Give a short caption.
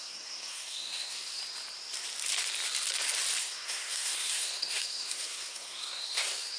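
Insects droning steadily at a high pitch.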